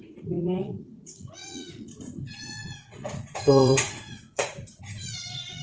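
About four high-pitched, wavering drawn-out calls, the loudest about three and a half seconds in, with light clicks of spoons and forks on plates.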